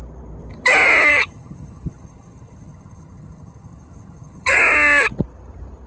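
Two loud, harsh animal calls, each a little over half a second long, about four seconds apart.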